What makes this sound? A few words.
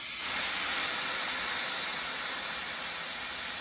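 steam locomotive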